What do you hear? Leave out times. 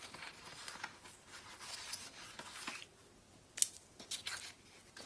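Paper and cardstock being handled and shifted on a mat, a faint rustling.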